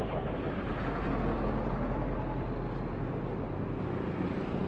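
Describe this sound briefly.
Twin-engine jet airliner climbing out after takeoff: a steady engine noise with a deep rumble.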